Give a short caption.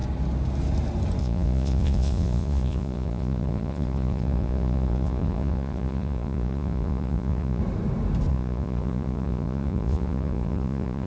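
Car cabin noise while driving through city traffic: a steady low rumble of engine and tyres on the road.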